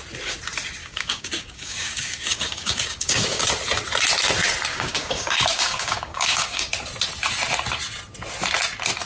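Square origami paper rustling and crinkling as it is folded and creased by hand on a tabletop, in short, irregular crackles.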